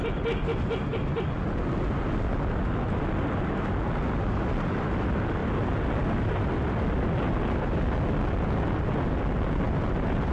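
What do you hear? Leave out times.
Motorcycle riding in city traffic, picked up by a helmet-mounted action camera: loud, steady engine and road noise.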